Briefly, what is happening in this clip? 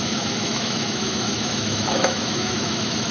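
Tomato-onion masala sizzling gently in a non-stick kadai, a steady low hiss, with a few faint ticks as cut green beans are dropped in.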